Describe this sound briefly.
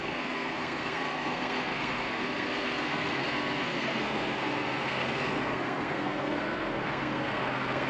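Case IH Quadtrac tractor's diesel engine running steadily up close, with a steady pitched hum.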